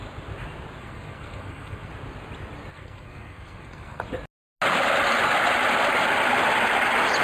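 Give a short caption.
Steady rush of water pouring from culvert pipes into a shallow chalk stream.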